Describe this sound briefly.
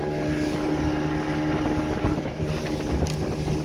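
Small fishing boat's motor running under way, a steady drone, with wind buffeting the microphone and water rushing past the hull.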